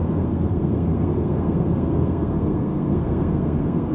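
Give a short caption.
Steady cabin drone of a Boeing 737-700 in flight, heard from a window seat: the CFM56-7B turbofan engines and the rush of air past the fuselage, with a few faint steady tones above a deep, even roar.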